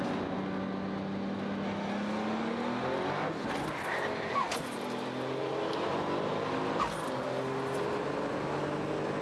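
Two race cars, a twin-turbo Toyota Supra and a supercharged Ford Mustang V8, accelerating hard side by side. The engines rev up and drop back at each gear change, about three shifts in all.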